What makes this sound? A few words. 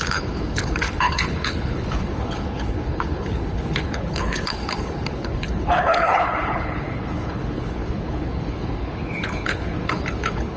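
dog bowl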